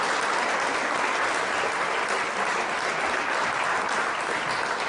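Audience applauding, steady clapping that fades away near the end.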